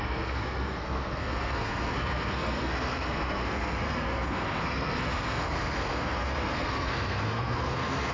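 Steady outdoor background noise: an even rush with a low rumble, and a low hum that rises slightly near the end.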